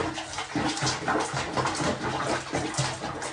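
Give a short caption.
Water splashing and sloshing in a bathroom sink as a cat is bathed in foamy water.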